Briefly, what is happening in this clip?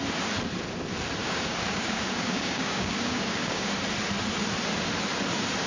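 Hurricane-force wind and driving rain, a loud steady rushing noise with wind buffeting the microphone.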